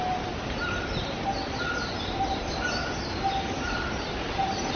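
Birds calling: short whistled notes alternating high and low, about two a second, with quick high chirps, over a steady outdoor background hiss.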